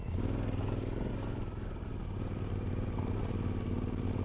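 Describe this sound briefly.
Suzuki V-Strom 1050XT's V-twin engine running steadily at low speed as the motorcycle climbs a gravel dirt road.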